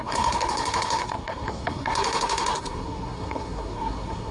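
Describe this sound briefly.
Airsoft guns firing.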